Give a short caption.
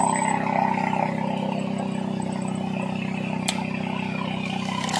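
A boat engine runs at a steady, even hum.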